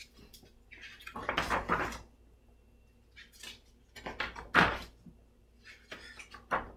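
Pages of a large picture book being opened and turned by hand: a handful of short papery swishes and rustles, the loudest about four and a half seconds in.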